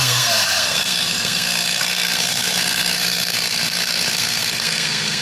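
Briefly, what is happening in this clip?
Two-stroke chainsaw felling a Douglas fir.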